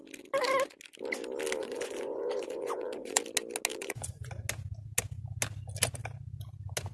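Hard plastic dashboard trim being handled and pressed back into place: a run of sharp clicks and taps. Over the first half a cat gives a long, wavering meow, and a low steady hum starts about three and a half seconds in.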